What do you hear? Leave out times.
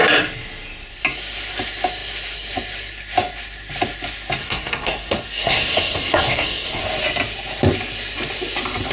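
Metal varnish tins and their lids clinking, tapping and scraping on a workbench, with varnish being stirred, in a string of small irregular knocks.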